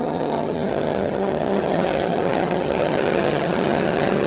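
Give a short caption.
A jet aircraft passing low overhead.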